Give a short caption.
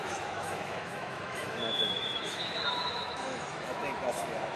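Background din of a large wrestling arena with many mats in use: indistinct voices across the hall and scattered thuds, with a few short high-pitched tones that sound like whistles from other mats.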